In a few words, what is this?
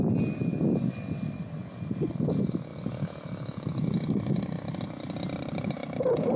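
RC plane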